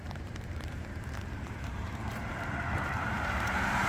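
A car approaching on a wet road, the hiss of its tyres on the wet pavement growing gradually louder.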